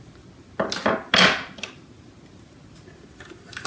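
Clear acrylic stamp block and stamping tools knocking and clattering on a tabletop: a few short knocks about a second in, the loudest just after, then a few light clicks near the end.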